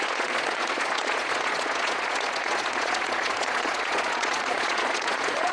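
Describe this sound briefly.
Theatre audience applauding steadily after a ballet pas de deux, with a few voices calling out over the clapping now and then.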